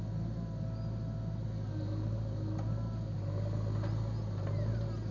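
Diesel engines running with a steady low drone: a JCB 3DX backhoe loader at work loading soil, with a Swaraj tractor beside it.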